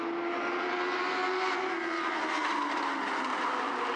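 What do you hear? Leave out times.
Several Legend race cars' Yamaha motorcycle engines running together as the pack circles the track, their pitches gliding up and down as cars pass and change speed.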